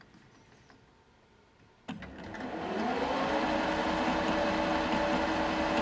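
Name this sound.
metal lathe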